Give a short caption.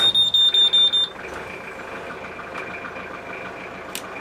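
A boat engine panel's warning buzzer beeps loudly and rapidly as the ignition key is turned.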